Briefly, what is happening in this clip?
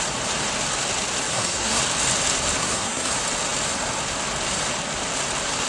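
Heavy thunderstorm rain and high wind pounding a car, heard from inside the car: a steady, loud rush of rain with a low rumble of wind buffeting underneath.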